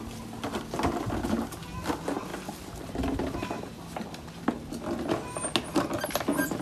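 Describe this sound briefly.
Puppies playing rough together, with scattered small barks and yips over the scuffling and clicking of their paws and mouths. Birds call faintly in the background.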